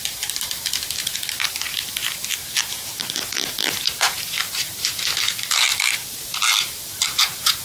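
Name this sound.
plastic toy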